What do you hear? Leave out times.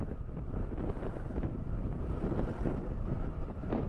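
Wind rushing over the microphone of a moving motorcycle, a loud steady rumble with road and engine noise beneath it.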